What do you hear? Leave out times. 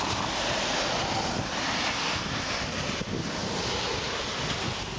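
A steady rushing roar from a Boeing 777-300ER's GE90 jet engines as thrust is applied for the takeoff roll, mixed with heavy rain and wind on the microphone. It grows gradually louder.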